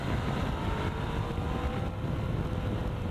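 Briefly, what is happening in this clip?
Motorcycle engine running under way, its pitch rising and falling several times as the rider accelerates and eases off through the bends. Wind rushes over the helmet-mounted microphone.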